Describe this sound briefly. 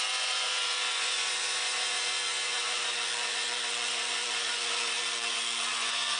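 Festool AGC 18-125 cordless brushless angle grinder cutting through an aluminum bar. The motor's whine runs continuously with a gritty hiss and wavers up and down in pitch as the wheel is pressed into the metal and eases off.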